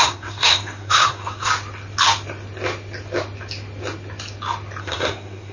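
Person biting and chewing a mouthful of green vegetable: five crisp crunches in quick succession over the first couple of seconds, then softer, fainter chewing.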